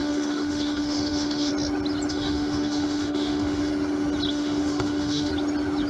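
Small birds chirping in scattered short calls over a faint steady hum.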